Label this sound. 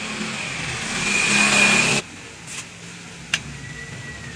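vehicle engine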